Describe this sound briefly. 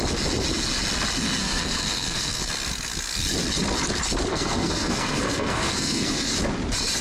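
Mountain bike descending a dirt trail: wind rushing over the microphone and tyres rolling on dirt, with the bike's chain and parts rattling over bumps.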